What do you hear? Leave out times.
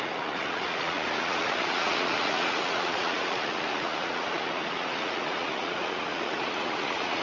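Ocean surf breaking and washing up over the shallows in a steady rush.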